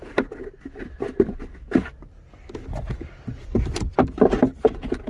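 Plastic console trim and a felt-lined storage-bin insert being handled and fitted in a car's center console: a run of light clicks, knocks and rubbing, busiest about three and a half seconds in.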